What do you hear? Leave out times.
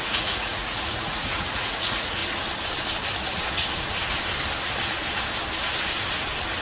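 Low, steady background hiss with many tiny crackles throughout, and one brief small knock late on.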